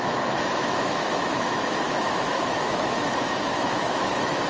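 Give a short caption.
Heavy rain falling steadily on trees and foliage, with water pouring off a roof edge: an even, unbroken hiss.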